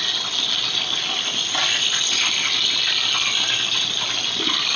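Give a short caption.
Coated chicken pieces deep-frying in hot oil.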